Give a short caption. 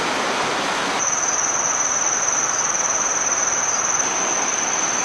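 Insects trilling in one steady, unbroken high-pitched tone over a constant rushing hiss.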